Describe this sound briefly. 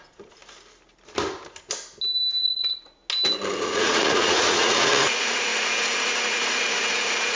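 Single-serve personal blender blending a thick green smoothie: after clicks and knocks from the cup being handled, a short high beep.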